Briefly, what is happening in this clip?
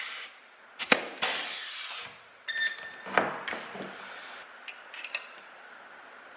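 Powered rivet gun setting blind rivets through a steel bracket: about half a dozen short pulls, each ending in a sharp snap, with lighter clicks and clinks of metal parts being handled in between.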